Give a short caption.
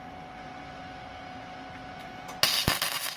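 MIG welder tack-welding a steel clamp bracket onto an exhaust pipe.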